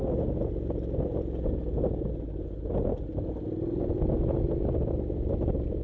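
Motorcycle engine running under load on a loose, rocky gravel track, with stones and the bike's parts knocking and clattering over the bumps.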